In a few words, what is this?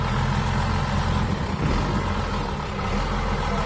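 truck engine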